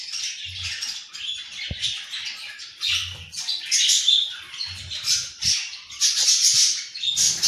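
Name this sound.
budgie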